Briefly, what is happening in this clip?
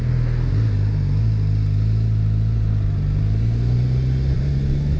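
Honda CB1000R's inline-four engine running at low revs on the move in slow town traffic.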